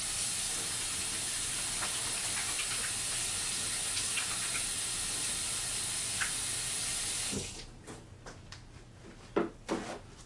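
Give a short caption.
Kitchen faucet running steadily, water splashing into a stainless steel sink as hands are washed under the stream.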